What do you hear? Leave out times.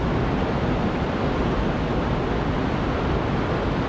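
Rushing whitewater of a mountain river running high and fast, a steady roar and hiss of water over rocks.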